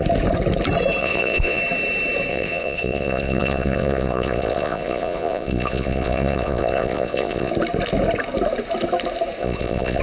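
Scuba regulator exhaust bubbles bubbling and gurgling underwater in a steady wash of water noise, with a single sharp knock about one and a half seconds in and a faint, thin high tone for a few seconds near the start.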